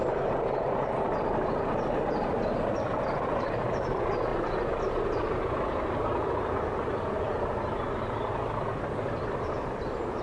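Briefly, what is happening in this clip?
A pair of English Electric Class 20 diesel locomotives opening up to full power as they haul a train away.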